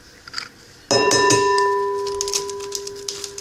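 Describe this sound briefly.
Eggs being cracked into a ceramic mixing bowl.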